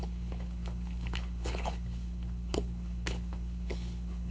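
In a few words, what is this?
slime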